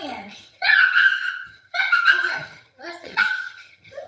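A young child's high-pitched, wordless vocal sounds and giggles in about four short bursts, the pitch gliding up and down.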